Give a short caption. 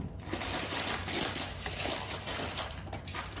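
Plastic shopping bags crinkling and rustling while groceries are taken out and put into a refrigerator drawer.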